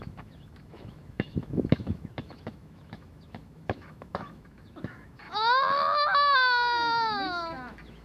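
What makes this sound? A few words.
child voice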